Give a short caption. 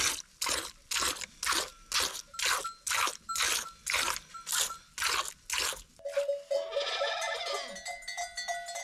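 A goat being hand-milked into a metal bowl.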